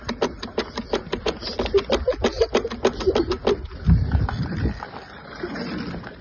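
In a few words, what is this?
clicking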